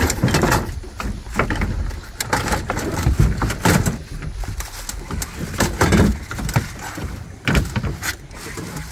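Irregular knocks and bumps on a small fishing boat, over a steady low rumble.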